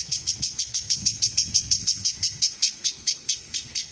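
Caged starling (jalak) calling in a fast, even run of short, sharp, high notes, about five a second, slowing and fading over the last second.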